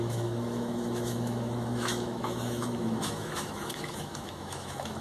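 A dog's claws clicking now and then on a tiled floor as it walks about, over a low steady hum.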